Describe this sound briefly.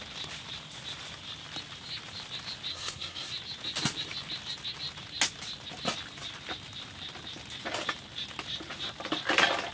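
Rain pattering steadily on a tent, with a fast, high pulsing trill throughout.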